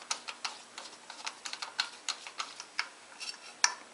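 Screwdriver turning a screw in the metal pulley cover of a lathe headstock: a string of small, irregular clicks and ticks, with one louder click about three and a half seconds in.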